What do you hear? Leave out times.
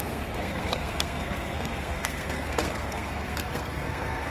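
Steady city-street traffic noise with a low rumble, and scattered small sharp clicks throughout.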